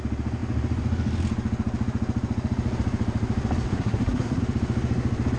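ATV engine running steadily at trail speed, a fast even pulsing, heard from the rider's seat.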